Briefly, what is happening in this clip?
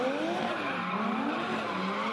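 Two drift cars sliding in tandem: their engines rev up and down over and over as the throttle is worked through the slides, over a constant hiss of skidding, squealing tyres.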